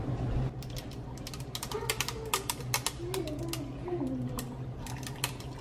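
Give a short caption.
Coffee poured from a glass server over ice in a plastic tumbler, the ice giving a run of sharp, irregular clicks and cracks.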